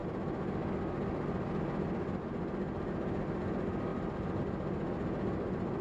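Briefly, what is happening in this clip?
An Indonesian passenger train's executive coaches rolling slowly along the platform, with a steady mechanical drone.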